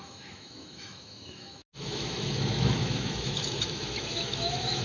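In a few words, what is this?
pouring water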